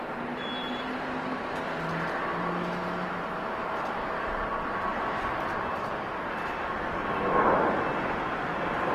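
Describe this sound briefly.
Airbus A350's Rolls-Royce Trent XWB jet engines at takeoff thrust.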